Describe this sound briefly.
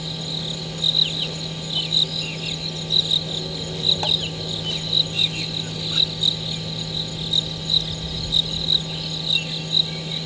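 Night insect chorus.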